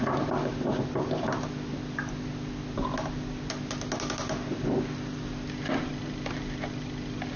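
Light clicks and taps of an ink bottle and its dropper cap being handled on a table, with a quick run of sharp clicks about halfway through and a single louder tap a little later.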